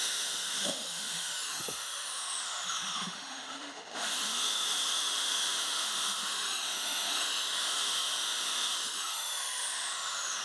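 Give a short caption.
Bosch power drill running, its bit boring into the centre of an old wet grinder drum.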